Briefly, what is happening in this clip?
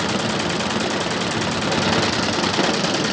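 Computerized multi-needle embroidery machine stitching at speed: a fast, even rattle of needle strokes that runs steadily.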